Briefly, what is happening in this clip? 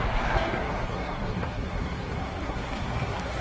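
Busy city street traffic ambience: a steady rumble of old cars and streetcars.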